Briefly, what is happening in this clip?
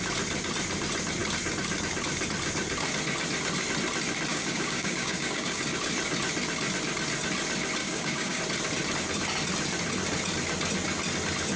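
Five Stuart model steam engines, among them a Stuart Victoria horizontal mill engine, running together on compressed air: a steady, busy clatter of many overlapping beats and ticks.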